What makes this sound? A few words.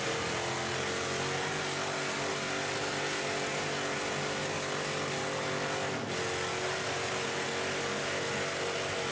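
truck engine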